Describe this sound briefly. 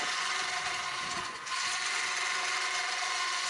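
Rugcel crane's electric winch motor running with a steady whine in two runs.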